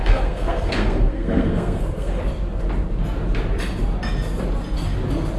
essen, gelänge zeche zollverein, kokerei, cafe - essen, gelände zeche zollverein, kokerei, cafe
Mittagsbetrieb in einem Cafe-Restaurant innerhalb der ehemaligen Kokerei auf dem Gelände des Weltkulturerbes Zeche Zollverein
Projekt - Stadtklang//: Hörorte - topographic field recordings and social ambiences